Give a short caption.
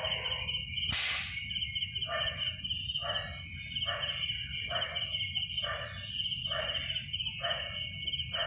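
Dawn ambience at a lake.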